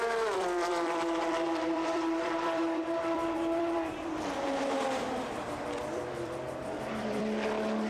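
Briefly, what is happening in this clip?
Race car engines running hard on the circuit.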